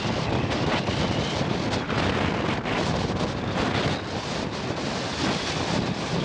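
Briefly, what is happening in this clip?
Loud, steady wind rush buffeting an action camera's microphone while riding an electric fat bike along the road.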